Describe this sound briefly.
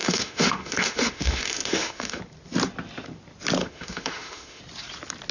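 Fingers pressing and squishing slime, with sharp popping and crackling clicks as trapped air bubbles in the slime burst.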